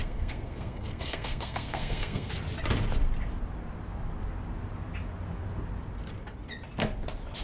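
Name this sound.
ambient noise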